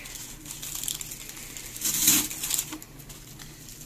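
Tissue paper rustling and crinkling as a pink tissue-paper flower is handled and pressed into place, with one louder rustle about two seconds in.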